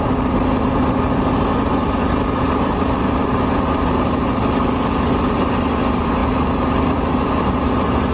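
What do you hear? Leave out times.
Cummins N14 inline-six diesel of an International Eagle semi truck running steadily at cruising speed, an even, unbroken engine sound with no gear changes.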